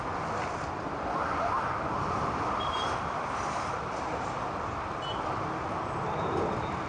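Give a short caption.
Steady city road traffic noise from cars, trucks and buses, with a few brief louder sounds over it.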